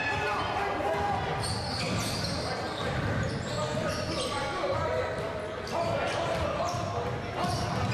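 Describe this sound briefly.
Basketball game sound in a large gym: a basketball dribbling on the hardwood court, among the voices of players and spectators. Everything echoes in the hall.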